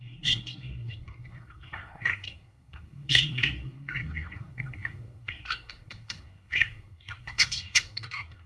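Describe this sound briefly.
A budgerigar and an Indian ringneck parakeet chirping and squawking at each other in short bursts.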